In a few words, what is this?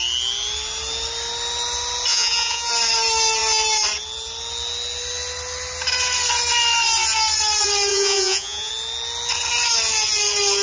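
chain sharpener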